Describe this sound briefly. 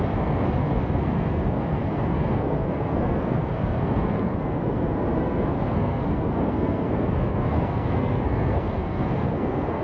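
Airflow in flight rushing over a pole-mounted GoPro's microphone: a loud, steady wind noise.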